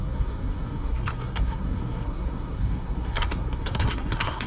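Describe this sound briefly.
Typing on a computer keyboard in short bursts of quick keystrokes with pauses between them, over a steady low hum.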